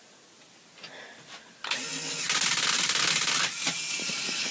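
Lego Technic Power Functions motor switching on about two seconds in and running its gear train, with a loud rapid rattling of plastic gears for about a second before settling into a steady whirring hum.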